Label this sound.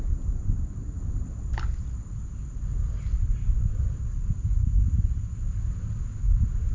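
water splashing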